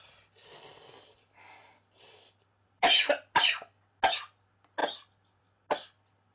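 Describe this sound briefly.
A person slurping cup ramen noodles off chopsticks. Soft slurps come first.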